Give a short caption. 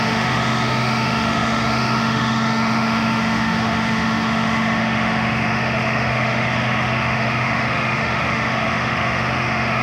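1999 Claas Mega 204 combine harvester running under load while threshing turnip rape: a steady engine hum with the rush of the threshing machinery.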